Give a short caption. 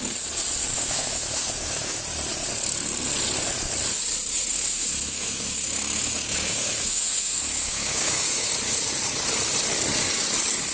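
Pressure washer running steadily: the drone of its motor and pump under the continuous hiss of the high-pressure water jet spraying onto a tractor's engine and metal bodywork.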